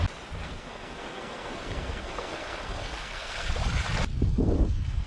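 Mountain bike tyres splashing through water and mud on a flooded track, under wind rushing over the microphone. The noise drops suddenly a moment in and grows louder and deeper again in the second half.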